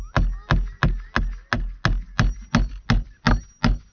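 Hammer striking nails into a wooden board, a steady run of about three even blows a second, twelve in all.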